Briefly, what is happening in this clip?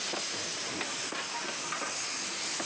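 LBSC Terrier 0-6-0 tank locomotive W11 Newport moving slowly past at close range, with steam hissing steadily.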